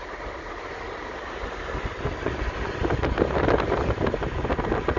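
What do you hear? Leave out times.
Road noise of a moving car.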